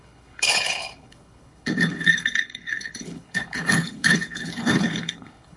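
Dry dog kibble rattling and clinking as it is scooped from a storage tin and tipped into ceramic dog bowls, in about five short bursts with brief pauses between them.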